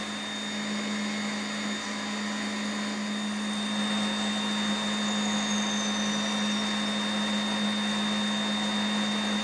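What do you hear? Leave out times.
Deckel FP2A CNC milling machine's geared spindle running while an end mill cuts a metal part held in the A-axis rotary chuck.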